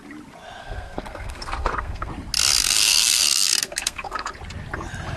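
Fishing reel's drag ratcheting as a hooked halibut pulls line off the reel. There is a short burst right at the start and a longer, loud run from about two and a half to three and a half seconds in.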